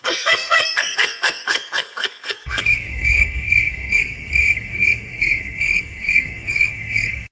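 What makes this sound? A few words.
cricket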